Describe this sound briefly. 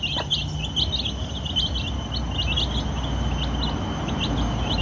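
Domestic chicks peeping continuously in short, rapid high chirps, with a few brief sharp clicks.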